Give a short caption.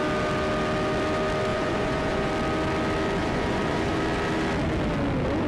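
Cosworth DFV V8 of a 1982 McLaren MP4/1 Formula One car, heard from the cockpit, running hard at high revs with a steady, slowly climbing pitch.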